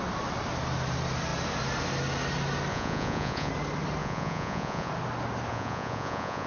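Steady urban street noise of road traffic, with a low droning tone underneath that shifts pitch every couple of seconds.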